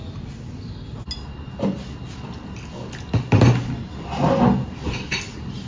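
Metal knife and fork clinking and scraping against a ceramic plate while cutting a piece of cooked fish: a few separate clinks, the loudest about halfway through.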